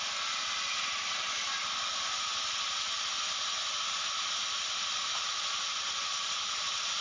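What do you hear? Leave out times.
Vertical bandsaw sawmill running and sawing short logs as they are pushed through the blade: a steady high whine with a constant hiss.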